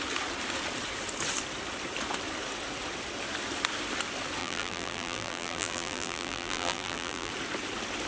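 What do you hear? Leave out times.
Ditch water flowing steadily through a beaver-clogged drainage culvert.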